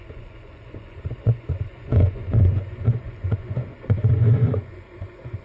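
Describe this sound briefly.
Muffled underwater sound picked up through an action camera's housing.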